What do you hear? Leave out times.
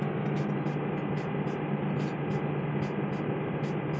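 Excavator's diesel engine running steadily at idle, a constant low hum, heard from the machine's cab, with faint irregular ticks over it.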